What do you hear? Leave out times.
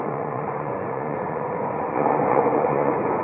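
Steady running noise of the Super Kamui electric limited express heard from inside the passenger cabin at speed.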